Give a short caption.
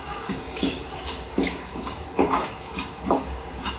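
Steel spoon scraping and clinking against a non-stick kadai as onions and dried turkey berries are stirred in hot oil with chilli powder. The irregular strokes sit over a steady frying sizzle.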